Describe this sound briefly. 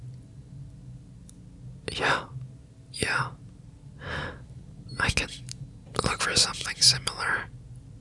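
A man whispering in several short, breathy phrases with pauses between them, over a faint steady low hum.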